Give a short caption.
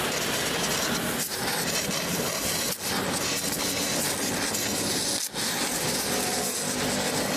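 Gas welding torch flame hissing steadily as it heats and welds the steel of a car's rocker panel, with a few brief dips in the sound.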